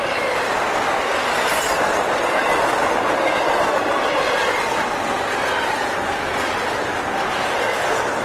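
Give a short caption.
Double-stack intermodal train's container well cars rolling past close by: a steady loud rush and rattle of steel wheels on the rails.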